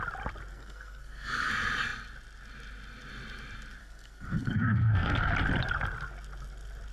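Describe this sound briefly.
A scuba diver breathing through a regulator underwater.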